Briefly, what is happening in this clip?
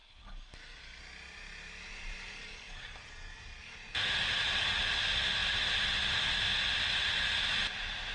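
Honda CRF250L single-cylinder dirt bike running as it is ridden along a gravel track, engine, tyre crunch and wind on the helmet camera mixed together.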